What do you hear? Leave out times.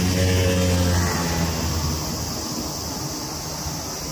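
A motor vehicle's engine passes by out of sight.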